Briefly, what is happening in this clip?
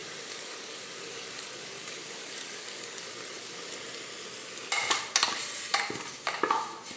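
Chicken pieces sizzling steadily as they brown in a pressure-cooker pot.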